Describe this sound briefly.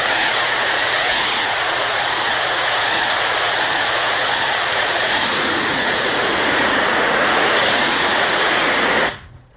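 Pressure washer's high-pressure water jet blasting porcelain patio slabs, a loud steady hiss of spray on stone.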